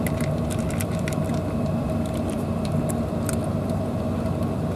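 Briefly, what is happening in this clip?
Cats crunching dry kibble from plastic dishes.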